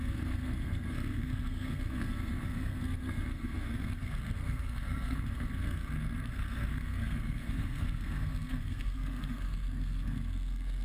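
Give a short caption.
Rigid inflatable powerboat running at speed through choppy water: a steady, loud engine drone mixed with rushing wind and water noise.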